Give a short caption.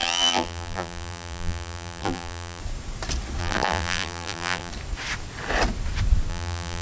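Timber being handled and fitted on a wooden frame: scattered knocks and clatter.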